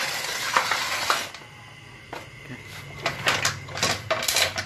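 Small metal parts of an automatic transmission being handled: a rustling scrape for the first second and a half, then a run of sharp metallic clinks and taps, thickest in the second half.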